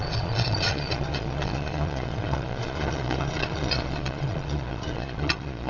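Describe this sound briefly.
Crawler tractor's diesel engine running with a steady low rumble as it pushes snow with its dozer blade, with scattered clicks and clanks from the tracks and blade.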